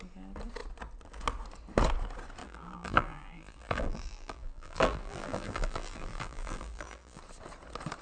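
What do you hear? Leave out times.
A cardboard toy box with a clear plastic front being handled and opened: irregular crinkling, crackling and tearing of the packaging, with a few louder knocks.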